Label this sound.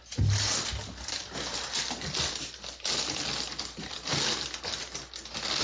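plastic bag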